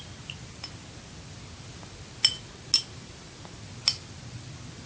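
A plastic spoon clicking lightly against small glass bowls while brewed tea is spooned out: three faint clicks in the second half, two about half a second apart and one a second later, over near silence.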